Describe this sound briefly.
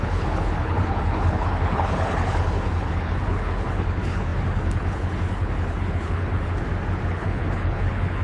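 Norfolk Southern diesel locomotives running slowly on a yard move, a steady low engine drone with a few faint clicks.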